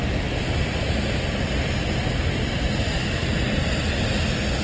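Steady, irregular wind rumble on the microphone across an open field, over the distant working of a steam traction engine pulling a plow under load.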